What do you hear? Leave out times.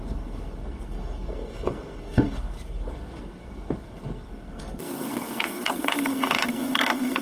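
Hand polishing of a brass blowtorch tank with a cloth.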